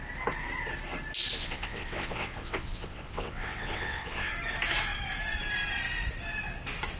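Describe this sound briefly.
Chickens clucking and a rooster crowing in the background, with a few sharp metallic taps of a knife point punching into a tin can's lid.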